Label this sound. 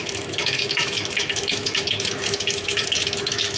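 deep frying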